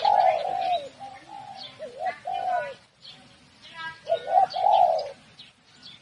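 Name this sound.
dove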